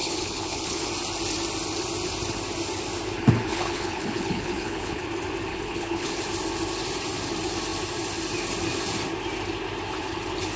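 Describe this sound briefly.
Water spraying from a garden hose onto a wet brick floor.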